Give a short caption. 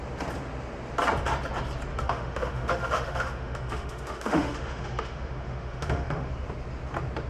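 Hand-scrubbing a crusted metal sheet pan with a scouring pad in a soapy sink.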